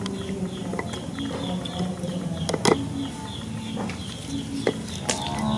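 Sharp knocks and rubbing from a young monkey pawing at the camera right against the lens, several times, the loudest about two and a half seconds in. Under them runs a steady low hum of held tones.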